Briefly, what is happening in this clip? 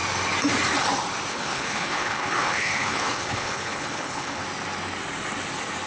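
Paneer sabzi sizzling in a steel kadhai as a steel spatula stirs it, with a few sharp clinks of spatula on pan.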